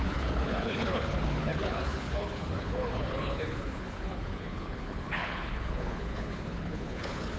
"Saturday night walk in Paris, before curfew, in the time of COVID19": Soundwalk
Saturday, October 17th 2020: Paris is scarlett zone for COVID-19 pandemic.
One way trip walking from from Boulevard Poissonnière to airbnb flat. This evening will start COVID-19 curfew from 9 p.m.
Start at 8:43 p.m. end at 9:16 p.m. duration 33’05”
As binaural recording is suggested headphones listening.
Path is associated with synchronized GPS track recorded in the (kmz, kml, gpx) files downloadable here:
For same set of recordings go to:
France métropolitaine, France, 17 October 2020